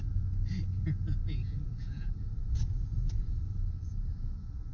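Car interior road noise while driving: a steady low rumble of engine and tyres, with a few light clicks about three seconds in.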